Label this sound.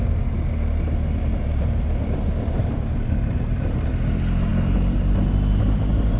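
motorcycle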